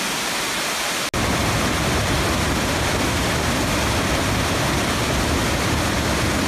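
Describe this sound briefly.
Steady rushing of a waterfall and whitewater rapids pouring over rock.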